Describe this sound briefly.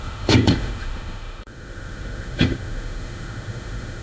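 Steady low rumble of a pot of meat broth on a gas burner coming to the boil, with a faint steady high tone. Sharp metallic clicks cut through it.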